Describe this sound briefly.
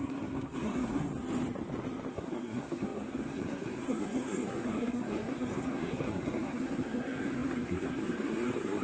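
Maxxi Bimo 102 rice combine harvester's engine and threshing machinery running loudly and steadily, the engine note shifting slightly now and then.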